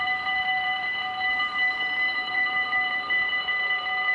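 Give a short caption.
Level-crossing warning bells ringing steadily while the half-barriers come down.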